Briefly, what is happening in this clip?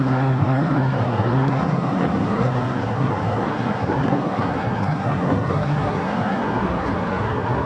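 Steady noise of road traffic with a low engine hum passing through at times.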